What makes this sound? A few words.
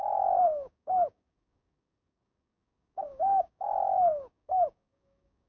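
dove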